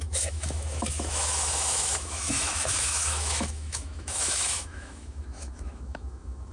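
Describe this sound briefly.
Small cardboard boxes being slid and scraped across a tabletop and set down, with several light knocks as they are placed.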